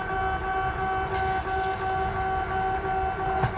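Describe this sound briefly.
Japanese level-crossing warning alarm ringing a steady, repeated pitched tone.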